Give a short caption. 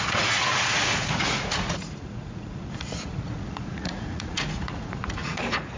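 Plastic front cover of a Samsung ML-3310 laser printer scraping, rattling and clicking as it is worked onto its hinge mounts.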